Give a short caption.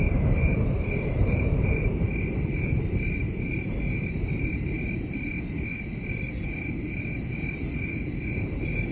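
Night ambience of crickets.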